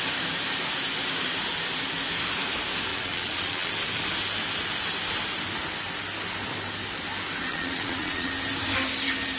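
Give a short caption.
Steady running noise of CNC lathes with automatic bar feeders: an even hiss over a low hum.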